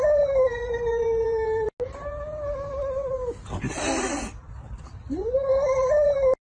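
Domestic cat giving three long, drawn-out yowls, each rising at the start and then held steady: the threat yowl of a cat squaring up to its own reflection as if to a rival. A short breathy burst comes about three and a half seconds in, and the sound breaks off abruptly near the end.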